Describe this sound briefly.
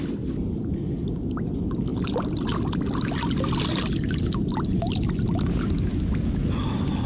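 Tide-pool water splashing and trickling as a gutted fish is swished and rinsed by hand, in many small irregular splashes. A steady low rumble runs underneath.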